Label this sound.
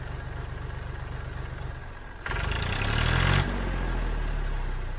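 engine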